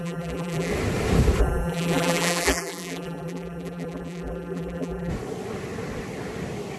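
Ocean surf breaking on and washing around shoreline rocks: a steady rush of noise, with one larger wave crashing about one to two seconds in, the loudest moment.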